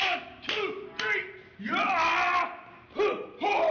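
Men yelling and shouting in a rapid series of loud bursts, with a longer yell about two seconds in.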